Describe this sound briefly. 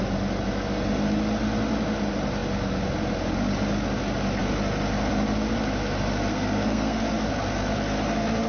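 Diesel engine of a light truck loaded with oil-palm fruit bunches, working slowly in low gear through deep mud.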